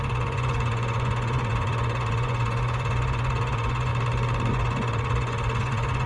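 Steady low hum with a constant hiss, and no other sounds.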